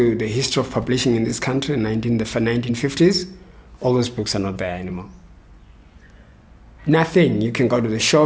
Amakhosi Cultural Centre, Makokoba, Bulawayo, Zimbabwe - Empty archives...
… the same counts for books published in the country, Cont continues… “what are we doing…?! … we are not capturing our own footsteps for future generations…”
29 October 2012